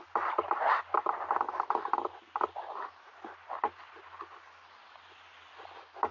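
Bare hands splashing and squelching in shallow muddy water while groping for fish. There is a dense run of small wet splashes about half a second in, then two single sharp slaps later on.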